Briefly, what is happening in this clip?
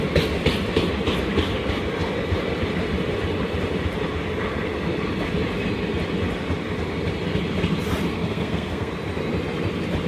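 Passenger coaches of an accelerating express train rolling past, with the rhythmic clickety-clack of their wheels over rail joints over a steady rumble.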